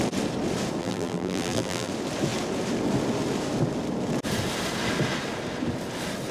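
Strong hurricane wind buffeting the microphone in a steady rush, with wind-driven rain and a few light knocks scattered through it.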